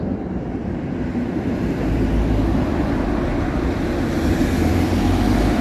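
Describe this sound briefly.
A motor vehicle approaching.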